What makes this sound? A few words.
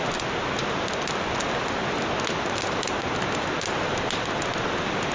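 campfire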